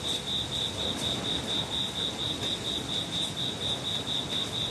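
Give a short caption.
A cricket trilling steadily: one unbroken, high, rapidly pulsing chirr that holds the same pitch throughout, over a low background rumble.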